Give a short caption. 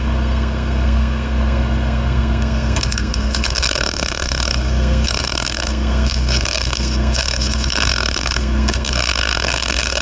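Lincoln 140 MIG welder crackling as it welds steel on a shipping container roof, in several bursts.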